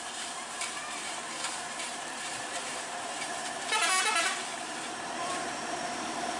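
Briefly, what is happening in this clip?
Buses and trucks running on the road.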